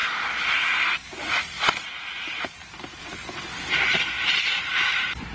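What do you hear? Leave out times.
Gas-station car vacuum running, its hose sucking air as the nozzle is worked over the car's interior and floor carpet, with a hiss that rises and falls as it moves.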